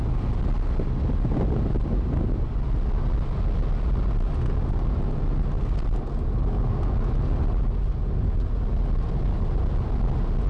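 A car on the move: steady low engine and road noise, with heavy wind buffeting on the microphone.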